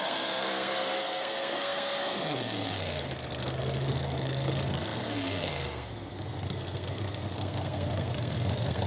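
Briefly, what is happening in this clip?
Four-wheel-drive pulling truck's supercharged engine at full power under load as it drags the sled.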